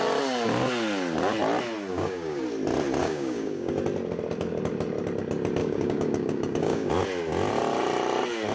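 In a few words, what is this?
chainsaw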